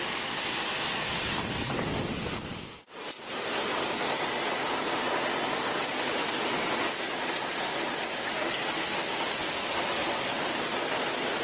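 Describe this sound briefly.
Heavy rain mixed with hail pouring down, a steady dense rush of water.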